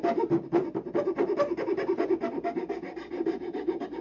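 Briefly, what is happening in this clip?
After some faint handling knocks, a hand file scrapes across the wooden slingshot fork in rapid continuous strokes, rounding over its corners.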